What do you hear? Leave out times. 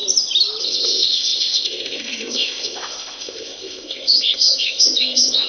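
Small songbirds chirping and trilling in quick high bursts.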